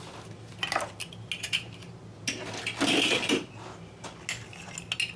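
Metal binder clips being squeezed open and pulled off the edge of a book, a series of separate metallic clicks and clinks. The biggest clatter comes about two and a half seconds in.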